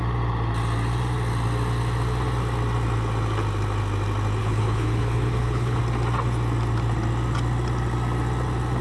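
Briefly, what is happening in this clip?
Small Komatsu crawler bulldozer's diesel engine running steadily as the machine pushes soil with its blade.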